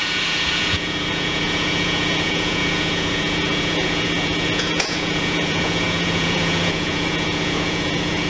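Compressed-air vacuum brake bleeder running with a steady hiss on the bleed nipple of a brake caliper, a little quieter from about half a second in, with one brief click near the middle. It is not drawing any fluid through its tube: the bleeder is broken.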